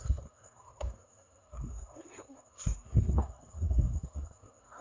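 Crickets chirring steadily in the background, with several soft, low, muffled thuds and breath-like noises close to the microphone.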